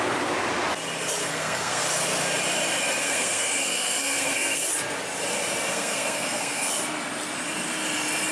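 Road traffic on a hill climb: a loaded heavy truck climbing and cars passing, a steady rasping hiss of engine and tyre noise on a wet road. The sound changes abruptly a few times.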